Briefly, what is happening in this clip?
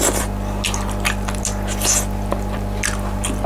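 Close-miked chewing and biting of pork.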